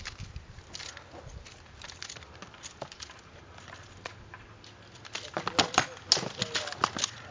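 Practice swords striking shields and armour in a sparring bout: scattered light knocks, then a quick flurry of loud, sharp clacks starting about five seconds in.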